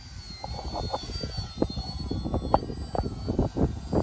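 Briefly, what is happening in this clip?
Multiplex Tommy Jr. radio-controlled model biplane flying high overhead, its motor a faint high whine that wavers up and down in pitch.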